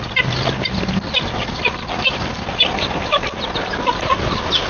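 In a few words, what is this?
chicken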